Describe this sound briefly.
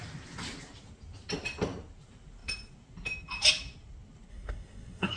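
A few light clinks of hard objects.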